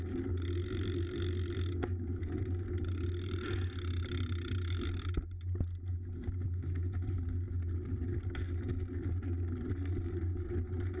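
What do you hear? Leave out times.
BMX bike ridden over wet pavement, picked up by a camera mounted on its frame: a steady low rumble of tyres and frame, with a hiss of tyre spray that swells several times.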